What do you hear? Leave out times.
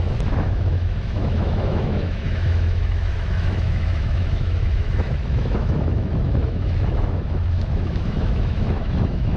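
Small fishing boat under way on choppy water: a steady low engine hum under wind buffeting the microphone, with water splashing against the hull now and then.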